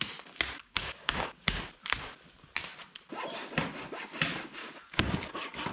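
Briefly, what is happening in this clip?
Dead wood being broken up for firewood: a string of irregular sharp cracks and snaps with woody scraping between them.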